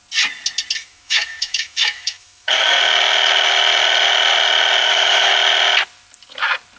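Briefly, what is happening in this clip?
Rotary payphone dial clicking out five digits, each a quick run of evenly spaced clicks.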